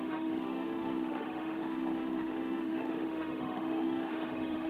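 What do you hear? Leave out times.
A tubewell pump running with a steady, unchanging hum, over the rush of water pouring from its outlet pipe and splashing in the channel.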